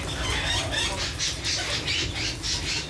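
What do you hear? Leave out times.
A large flock of parakeets chattering and screeching continuously, with bursts of wing flapping as birds take off and land.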